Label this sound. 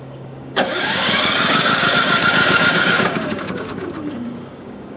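generator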